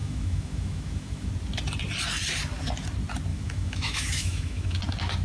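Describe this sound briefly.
A page of a thick photo book turned by hand.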